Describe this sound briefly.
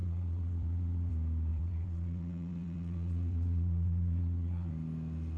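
De Havilland Canada Dash 8-100's turboprop engines and propellers droning, heard inside the cabin while climbing out after takeoff.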